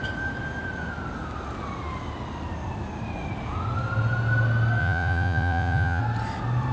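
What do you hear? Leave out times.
An emergency vehicle siren wailing.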